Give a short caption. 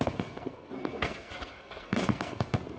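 Daytime aerial fireworks exploding: loud shell bursts bang one after another.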